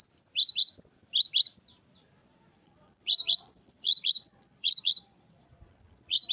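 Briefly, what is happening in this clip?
Great tit (gelatik batu) singing.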